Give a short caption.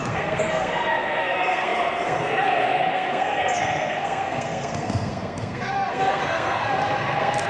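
Futsal being played in a large indoor sports hall: the ball kicked and bouncing on the wooden court, with players' shouts and calls throughout.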